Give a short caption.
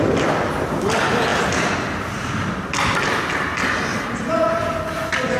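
Hockey skate blades scraping and carving on ice, with several sharp thuds and knocks scattered through, from pucks, sticks and pads striking.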